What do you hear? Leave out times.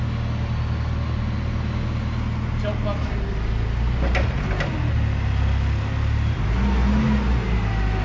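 Toyota 7FGU25 forklift's gasoline engine running.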